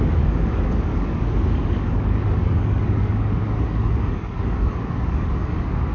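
Steady rumble of road traffic in the street, with no distinct events.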